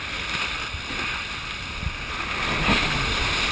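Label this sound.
water rushing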